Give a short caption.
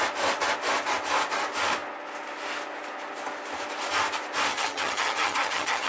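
Thick upholstery foam being cut with a knife.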